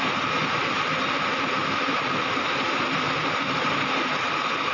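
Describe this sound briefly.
Heavy engine running steadily with a constant high whine, from the crane lifting a bundle of steel plates.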